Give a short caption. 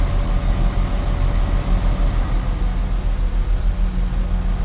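Honda Accord HVAC blower fan running steadily, air rushing through the dash vents over a low hum.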